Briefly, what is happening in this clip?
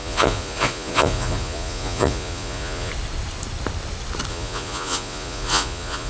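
Scattered light clicks and knocks.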